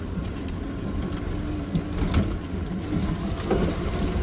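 Maruti Gypsy off-roader running along a rough dirt track: a steady low engine rumble with a few scattered knocks and rattles over bumps.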